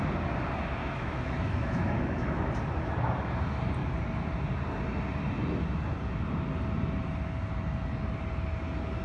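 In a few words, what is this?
jet engine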